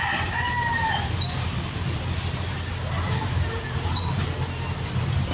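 A rooster crowing once near the start, a drawn-out call of about a second and a half, over a steady low hum. Two short high chirps follow later.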